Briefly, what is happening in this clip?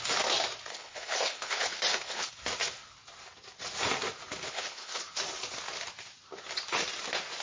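Thick cellophane wrap crinkling as it is pulled off a ceramic pot, in faint short irregular bursts.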